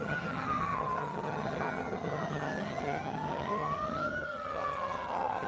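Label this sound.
siren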